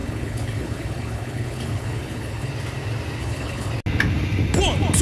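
Roadside street ambience: a steady low hum of traffic and surroundings with no clear single event. It breaks off abruptly about three and a half seconds in, and louder sound with a wavering pitch follows.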